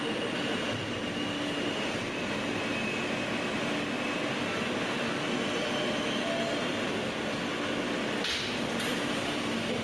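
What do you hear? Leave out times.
Interior noise of a New York City Subway R160 car under way: a steady rumble of wheels on rail with a faint high whine that comes and goes.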